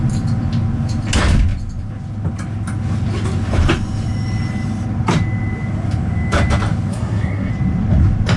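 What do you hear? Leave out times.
Standing Stadtbahn tram-train humming steadily as its onboard equipment runs at the platform.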